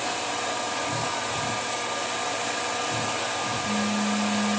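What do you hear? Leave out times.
Tormach RapidTurn CNC lathe starting a program run. After a low hum.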